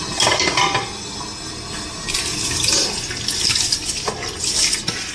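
Washed broken rice being poured and scraped from a plastic colander into a pot of boiling water: a few knocks in the first second, then a splashing, hissing pour from about two seconds in.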